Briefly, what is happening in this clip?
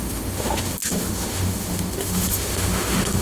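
Close-up eating sounds: biting, chewing and crunching fried chicken, with scattered small clicks and crackles.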